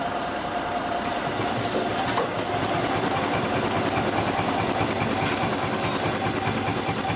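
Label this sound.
sewing machine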